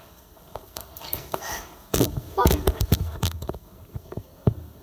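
A quick run of knocks and thumps about two seconds in, with a short voice sound among them; otherwise a quiet room with a few faint ticks.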